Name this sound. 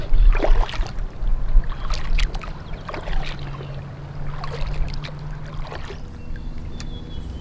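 kayak paddle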